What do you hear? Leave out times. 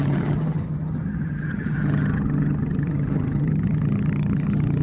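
Honda four-stroke kart engine running hard on track, recorded on board.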